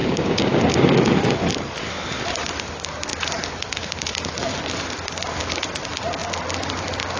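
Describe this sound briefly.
A dry-grass tinder bundle is blown on to nurse a char-cloth ember into flame.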